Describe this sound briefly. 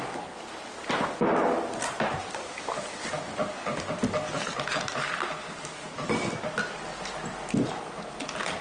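Scattered knocks, clicks and rustling handling noises in a room.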